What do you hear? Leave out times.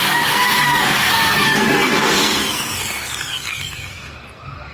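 Corded electric drill boring a rivet hole through the sheet-metal seam of a gutter corner.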